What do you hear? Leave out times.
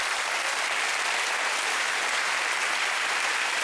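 A studio audience applauding in a long, steady round of clapping.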